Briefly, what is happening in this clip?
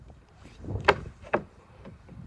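Knife cutting and scraping through a raw rack of ribs, with the meat handled on a wooden cutting board and many small ticks and rubs.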